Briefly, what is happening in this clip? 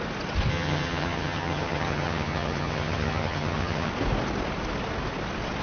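A steady, even rushing noise with several brief low rumbles.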